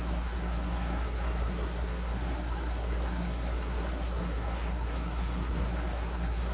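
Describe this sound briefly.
A steady low machine hum that holds level and does not change.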